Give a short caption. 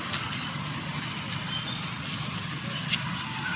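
Tropical forest ambience: a steady high-pitched insect drone over a low background rumble.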